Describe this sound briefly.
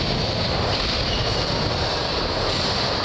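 Skateboard wheels rolling on a wooden mini ramp: a steady rumbling noise with a few faint knocks.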